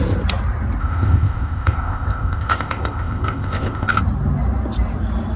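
Scattered light clicks and taps of small plastic and metal parts being handled: the ignition lock cylinder with its key and key ring. A sharper double click comes about four seconds in.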